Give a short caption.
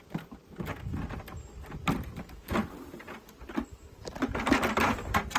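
Plastic bucket from a bee vacuum being tipped, shaken and knocked against a wooden hive box to dump the bees out.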